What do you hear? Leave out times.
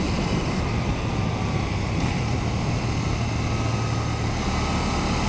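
KTM 790 Duke's parallel-twin engine running under way. Its note rises and falls several times as the rider accelerates out of bends and backs off.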